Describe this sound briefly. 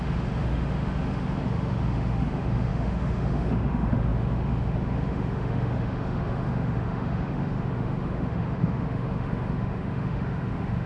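Steady low engine drone with an even rumble of background noise and a faint hum, with no distinct events.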